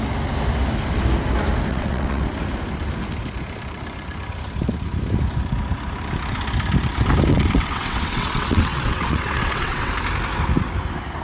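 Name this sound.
car engine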